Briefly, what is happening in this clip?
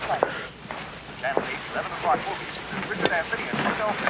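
Many people's voices overlapping in a hubbub of chatter and laughter, with a few sharp clicks or knocks scattered through it.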